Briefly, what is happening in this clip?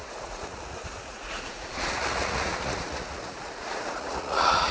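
Small sea waves washing over a low rocky shore, with wind buffeting the microphone.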